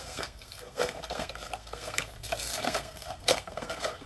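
A Lego set box being unpacked by hand: cardboard and packaging rustling, with a run of small clicks and rattles from the bagged plastic bricks.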